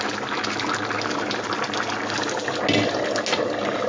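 Pot of white beans and tripe simmering under a glass lid, a steady bubbling. Near the end come two sharp clinks, the loudest sounds, as a hand takes the lid by its knob.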